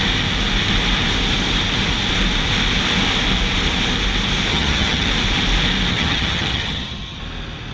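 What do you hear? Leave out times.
CFMoto CForce 550 ATV's single-cylinder engine running at low revs.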